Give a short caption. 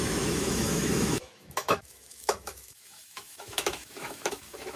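A run of cooking sounds around a charcoal grill.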